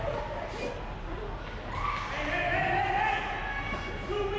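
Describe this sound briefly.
Ice hockey game sounds echoing in an indoor rink: voices and calls from the stands and bench.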